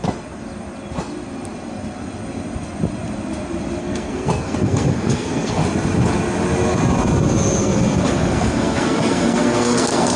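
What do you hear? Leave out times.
JR West 103 series electric train accelerating away from a station: its traction motors whine, rising in pitch as it gathers speed, while the wheels clack over rail joints.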